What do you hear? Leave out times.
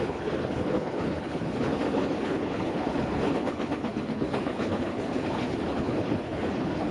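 Ferromex GE Evolution-series diesel locomotive sounding its air horn as a chord in four blasts, long, long, short, long: the grade-crossing signal.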